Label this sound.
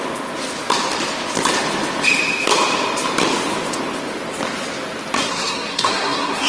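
tennis ball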